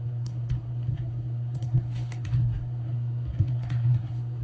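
Computer keyboard keystrokes in irregular clusters as code is typed and edited, over a steady low electrical hum.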